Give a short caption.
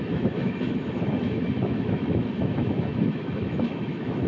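Indian express train's coaches running out of the station, heard from an open coach doorway: a steady loud rumble with the wheels clattering over rail joints and points.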